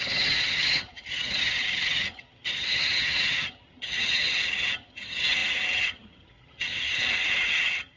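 Bowl gouge cutting wet green wood turning on a Jet Mini lathe: the shearing rasp of shavings coming off, in six passes of about a second each with short pauses between them.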